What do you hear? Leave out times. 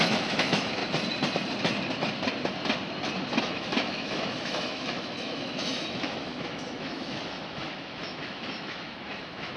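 Passenger train running past on the main line.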